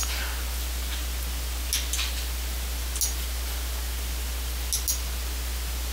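A few soft computer-mouse clicks, several in quick pairs, over a steady low hum.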